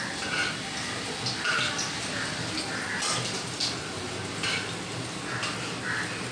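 Mustard oil heating in a steel kadai over a gas burner, with a low steady hiss. Two sharp clicks sound, about one and a half and three seconds in, typical of kitchen utensils knocking.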